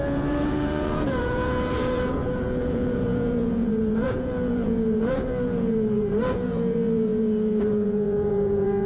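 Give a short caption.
Ferrari 458 Italia's 4.5-litre flat-plane V8 through a Brilliant aftermarket exhaust, heard onboard at full throttle.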